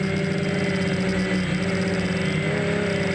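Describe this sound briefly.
DJI Phantom quadcopter's electric motors and propellers running in flight, picked up by the camera on board: a loud, steady, whining buzz whose pitch wavers slightly as the motors change speed.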